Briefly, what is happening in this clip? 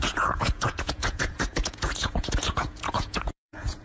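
Kitten sucking and licking on a finger.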